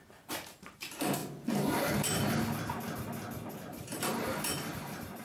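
Cold single-cylinder petrol engine of a wood chipper being pull-started: after a pull it catches and runs, gradually getting quieter, with a couple of brief surges near the end.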